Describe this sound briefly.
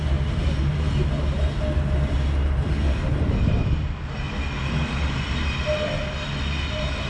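Yellow Budapest trams running on curved street track with a low rumble.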